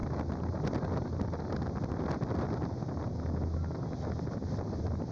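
Wind blasting the microphone on board a high-speed ferry under way, over the rush of its churning wake and a low steady rumble.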